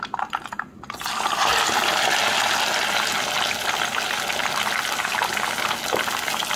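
A piece of marinated fish frying in hot oil in a pot. Faint crackling of the hot oil gives way, about a second in, to a loud, dense, steady sizzle as the fish goes in.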